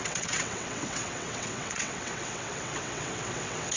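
Heavy rain falling steadily, with a few sharp clicks over it: a quick run of clicks about a third of a second in, another at about two seconds, and a louder knock with a low thud near the end.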